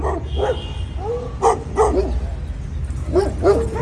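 Dogs barking: a run of short barks, about eight in all, with a pause near the middle.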